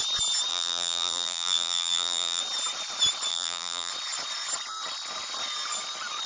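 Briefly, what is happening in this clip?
CNC router spindle running with a steady high-pitched whine while the machine v-carves wood.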